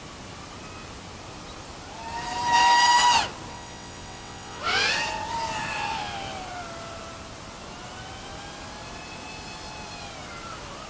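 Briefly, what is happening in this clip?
X210 FPV quadcopter's brushless motors whining faintly, the pitch rising and falling with the throttle. There are three louder surges.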